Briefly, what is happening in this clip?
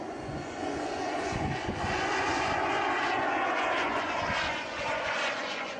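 Turbine-powered radio-controlled F-14 Tomcat model jet flying past overhead, a continuous turbine whine and rush.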